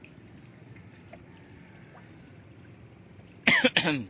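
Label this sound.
cough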